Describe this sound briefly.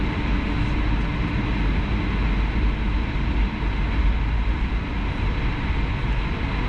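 Airbus A220-100's Pratt & Whitney geared turbofan engines running at taxi power, heard from inside the cabin as the jet taxis and lines up on the runway: a steady rumble and hiss.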